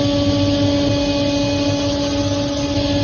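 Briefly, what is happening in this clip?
Table saw running at a steady pitch while its blade rips a strip of mahogany fed along the fence.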